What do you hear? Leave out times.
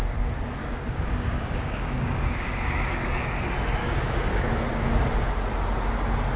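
Street traffic.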